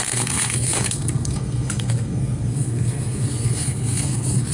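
Wrapper of a hockey card pack crinkling as it is pulled open, fading about a second in, then sparse soft clicks of trading cards being sorted through in gloved hands.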